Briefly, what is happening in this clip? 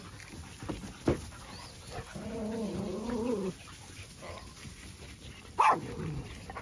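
Dogs barking.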